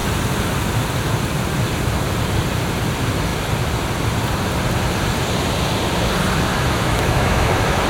ул. Сакко и Ванцетти, Королёв, Московская обл., Россия - Another two suburban electric trains
Binaural recorded with Zoom H2n and Roland CS-10EM headphones
Центральный федеральный округ, Россия, 23 July 2021